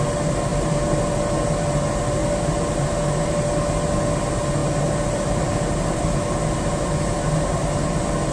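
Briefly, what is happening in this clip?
Steady drone of boiler-room machinery, motors and fans running, with a constant whining tone over a low hum.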